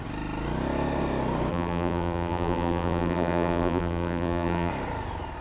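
Honda CRF250L dual-sport motorcycle's single-cylinder engine pulling up from low revs just after the start and holding steady at higher revs for about four seconds. It then rises briefly and drops back to a low, chugging idle about five seconds in.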